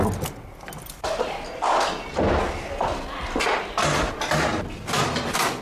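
A series of about ten irregular knocks and clunks: a key turning in an old door lock and the door opening, then cards being punched in a mechanical time clock and pushed into a card rack.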